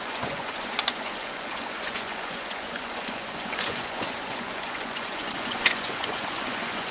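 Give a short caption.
Animals feeding on fresh greens.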